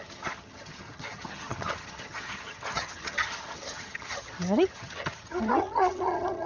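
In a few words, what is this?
puppy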